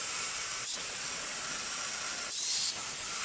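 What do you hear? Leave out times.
Angle grinder with a cutoff disc cutting through the steel end of an old trailer axle.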